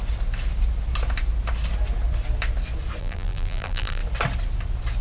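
Screwdriver backing screws out of a chainsaw's plastic top cover: irregular small clicks and ticks of tool, screw and housing, over a low steady hum.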